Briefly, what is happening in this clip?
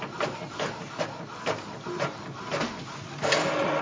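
Epson WorkForce WF-2930 inkjet printer printing a page.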